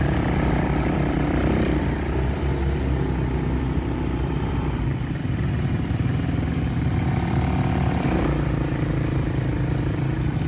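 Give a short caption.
Quad bike (ATV) engines running as the riders move along in a line over sand, the nearest engine loud and steady, its pitch shifting a few times with the throttle.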